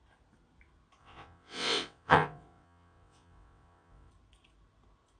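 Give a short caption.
Light handling sounds: a few faint clicks.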